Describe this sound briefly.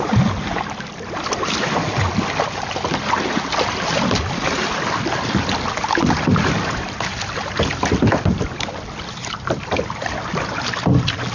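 Kayak paddling on a shallow creek: paddle blades dipping and splashing in the water at an irregular pace over a steady wash of moving water.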